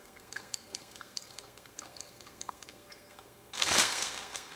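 Plastic zip-top bag giving small clicks and crinkles as olive oil is poured into it from a glass bottle. About three-quarters of the way through there is a louder crinkling rustle of the bag, ending in a single thump.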